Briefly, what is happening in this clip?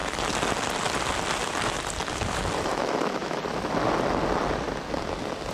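Heavy rain pouring down, swelling louder a couple of times.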